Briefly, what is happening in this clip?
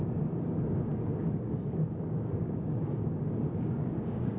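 Steady low roar of an Airbus A350-900 cabin at cruise, from airflow and engines, heard from inside the economy cabin.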